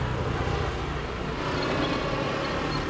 Mingde St., 花壇鄉 - in the railroad crossing
in the railroad crossing, Bird call, Traffic sound, The train passes by
Zoom H2n MS+ XY
Changhua County, Taiwan, 18 March